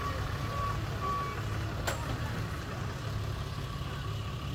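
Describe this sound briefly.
Tow truck backing up.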